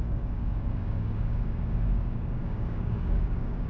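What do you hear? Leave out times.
Steady engine and road noise from inside a moving car, mostly low rumble.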